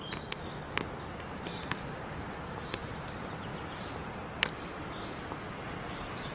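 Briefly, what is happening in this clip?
Wood campfire crackling.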